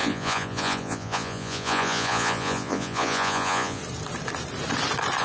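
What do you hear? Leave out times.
Hands raking and scooping through dry crumbled clay grit in a large basin: gritty scraping and crunching in irregular swells, with grains pouring back down from lifted handfuls.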